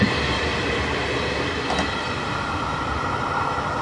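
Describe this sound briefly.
Train wheels rolling slowly on rail.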